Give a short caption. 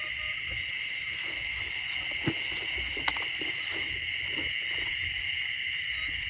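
Steady, high-pitched chorus of night insects calling without a break.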